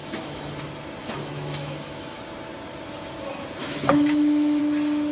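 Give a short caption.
QC11K hydraulic guillotine shear running, with a steady hydraulic-pump hum.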